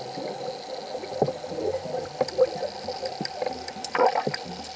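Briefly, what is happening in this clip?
A scuba diver breathing through a regulator, recorded underwater.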